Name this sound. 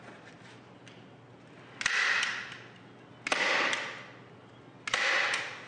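staple gun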